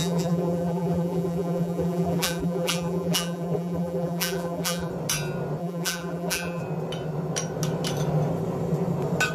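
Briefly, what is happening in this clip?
Hand hammer striking red-hot square steel on a steel anvil, each blow ringing off the anvil.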